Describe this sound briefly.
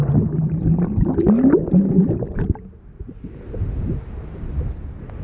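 Kayak paddling on open water.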